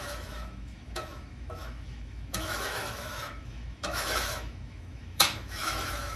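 Metal scraper dragged across the steel cooktop of a Blackstone griddle in about five scraping strokes, pushing up excess oil, over a steady low hum.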